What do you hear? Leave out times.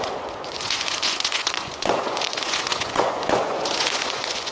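Fireworks going off.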